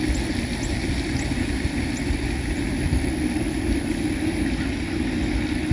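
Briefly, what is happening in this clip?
Steady low outdoor background rumble and hum.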